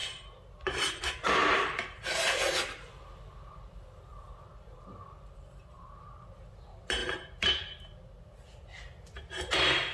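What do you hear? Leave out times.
A steel cleaver knocking, scraping and clacking on a plastic cutting board in scattered single strikes.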